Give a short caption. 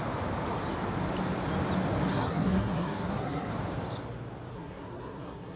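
Steady outdoor background noise with a low hum underneath and a few faint high chirps.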